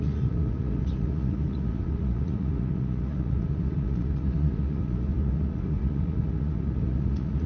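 Steady low rumble inside a jet airliner's cabin as it taxis, the engines at low power and the wheels rolling over the taxiway, with a faint steady hum over it.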